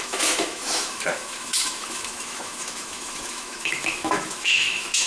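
Kitchen counter work: sharp clicks and clatters of dishes and utensils, a few with a brief ringing clink, in bunches at the start and again near the end, over a faint steady sizzle from a pan.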